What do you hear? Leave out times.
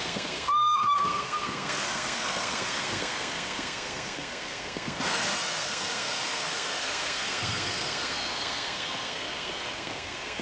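Soviet FD-class steam locomotive letting off steam, a steady hiss that slowly fades.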